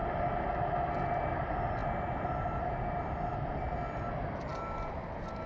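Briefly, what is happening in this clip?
An Emirates Airbus A380's jet engines on its landing roll just after touchdown.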